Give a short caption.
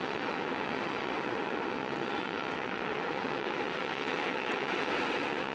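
Jet airliner engines running, a steady, unbroken noise with a few faint whining tones.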